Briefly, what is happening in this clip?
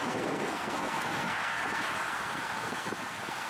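Highway traffic running past, vehicles' engines and tyres, with gusts of wind buffeting the microphone.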